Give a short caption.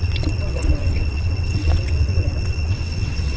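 Steady high-pitched insect drone holding two constant tones, over a low outdoor rumble.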